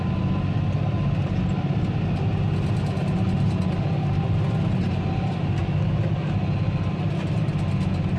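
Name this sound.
tractor engine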